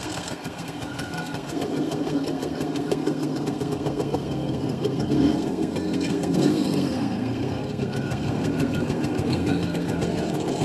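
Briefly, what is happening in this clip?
A 1967 Pannonia P10's 250 cc single-cylinder two-stroke engine running as the motorcycle is ridden, its revs rising and falling with the throttle.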